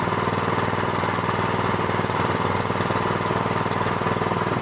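Hydraulic power pack's small engine running steadily with a fast, even pulse, powering the CPT pusher unit as it drives the cone rod into the ground.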